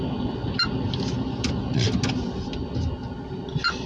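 Low steady rumble inside a car's cabin, with a few short clicks and a soft thump about two seconds in.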